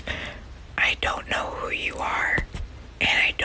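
A person whispering.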